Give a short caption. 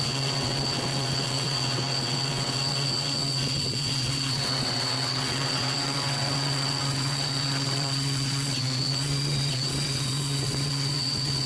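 Small multirotor drone's motors and propellers running in flight: a steady loud buzzing hum with a constant high whine.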